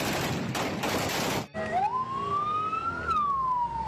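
A burst of rapid automatic gunfire fired into the air, cutting off about one and a half seconds in. Then a rescue ambulance siren wails, rising in pitch and then falling slowly.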